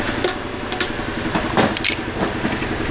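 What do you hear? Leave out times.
Workshop background noise: a steady mechanical hum with a few sharp clicks as a rubber coolant hose is handled.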